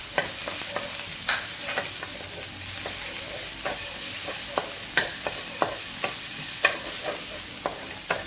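Minced garlic sizzling in hot olive oil in a metal wok, with a steady hiss, while a wooden spatula stirring it scrapes and taps against the pan in irregular clicks.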